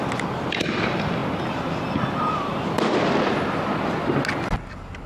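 Aerial fireworks bursting: about four sharp bangs, the loudest about two and a half seconds in and another near the end, over steady background noise.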